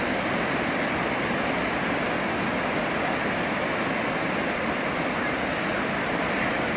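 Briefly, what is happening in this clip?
Pacific Ocean surf breaking on the shore: a steady wash of noise with no distinct crashes standing out.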